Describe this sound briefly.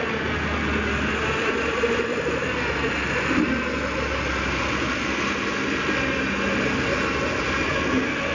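Handheld electric paint mixer (220 V) running steadily with its spiral paddle stirring paint in a metal can. Its motor whine wavers a little in pitch throughout.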